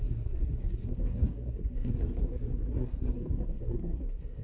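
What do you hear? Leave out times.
Loud wind noise on an action camera's microphone during a fast downhill mountain-bike descent, with scattered clicks and rattles from the bike and its tyres on a dry dirt trail.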